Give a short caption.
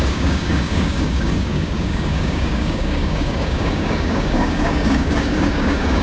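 Mixed freight train's cars rolling past at close range: a loud, steady rumble of steel wheels on the rails.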